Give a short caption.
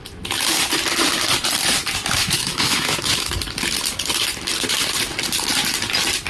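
Plastic packaging crinkling and rustling as it is handled.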